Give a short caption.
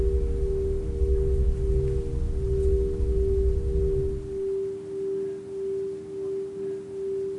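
Ambient drone of a few steady, pure tones over a low rumble.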